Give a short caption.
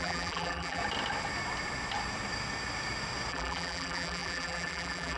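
MD 900 Explorer helicopter idling on the ground after landing, its twin turbine engines giving a steady high whine while the main rotor turns slowly.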